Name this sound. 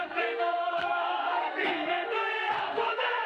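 crowd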